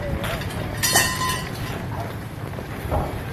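Hay hook and rope hoist lifting a load of loose hay off a wagon: a loud, short rustling and scraping burst with a thin squeak about half a second in, then a smaller knock near the end, over faint voices.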